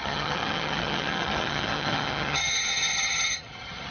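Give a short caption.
Grinding wheel of a CNC circular-knife grinding machine running.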